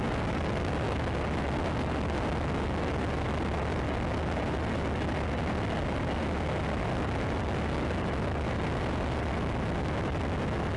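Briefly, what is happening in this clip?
Gerle-2 light aircraft's engine and propeller running steadily in flight, heard from the open cockpit with wind rushing over the microphone; loud and unchanging.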